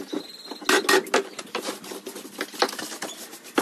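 A few light, sharp clicks and taps: three in quick succession about a second in and another near three seconds, small hand tools and containers being handled on the tabletop.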